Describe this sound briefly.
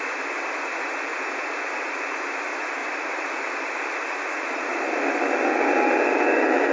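Steady static hiss with no bass.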